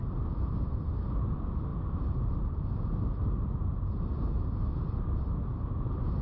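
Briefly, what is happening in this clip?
Steady rush of airflow and wind buffeting on the microphone of a hang glider flying under tow, unbroken throughout.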